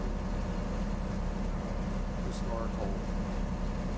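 The boat's engine running steadily underway, a low drone, with wind noise on the microphone.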